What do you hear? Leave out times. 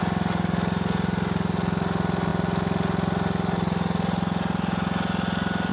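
Kawasaki FB460V single-cylinder engine on a Scag 36-inch walk-behind mower, running steadily.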